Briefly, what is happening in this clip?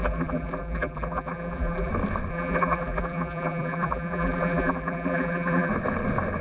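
Dogsled runners scraping and hissing over snow, heard from a camera mounted on the moving sled, with many small clicks and rattles from the sled and a steady low rumble.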